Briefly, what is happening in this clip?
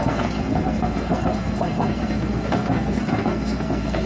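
Volvo crawler excavator's diesel engine running steadily.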